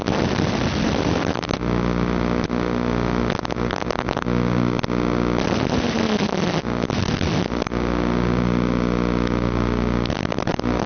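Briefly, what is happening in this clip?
Audio of an FPV drone's analog video feed: a steady, unchanging electrical buzz with repeated bursts of hissing static where the radio signal breaks up.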